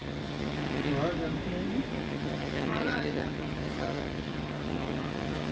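Indistinct voices talking at a distance, over a steady hum of shop and street noise.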